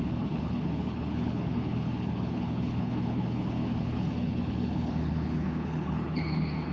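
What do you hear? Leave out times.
Supercharged 6.2-litre LT4 V8 of a 2017 Chevrolet Camaro ZL1 idling steadily, heard from the open engine bay.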